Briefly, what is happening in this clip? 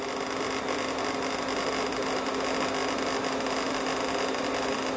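Induction cooktop heating a pan of water, giving a mains-type hum.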